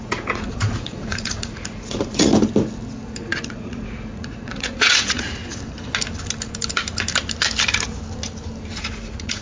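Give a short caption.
Hard plastic clicks, taps and short scraping sounds as a Logitech G304 wireless mouse is handled and its shell is pried open with a thin opening tool.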